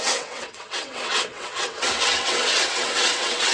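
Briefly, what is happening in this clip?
Maize kernels rattling and sliding in a metal roasting box shaken back and forth over a wood fire: a steady, rhythmic scraping.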